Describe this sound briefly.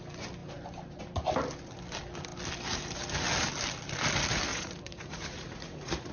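Clear cellophane basket wrap crinkling and rustling as it is gathered and handled in the hands.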